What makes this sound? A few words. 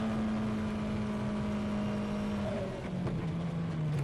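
race car engine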